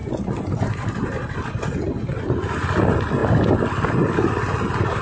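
Wind rushing over the microphone of a moving motorcycle, with a steady low rumble from the ride along the road.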